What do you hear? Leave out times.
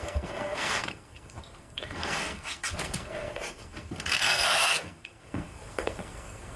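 Metal skewers knocking and clattering against a metal tray, with several drawn-out scraping rasps as the skewers are pulled out of whole smoked chickens.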